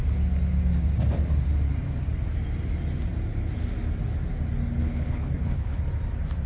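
An engine running steadily, a low rumble with a faint hum, with one brief knock about a second in.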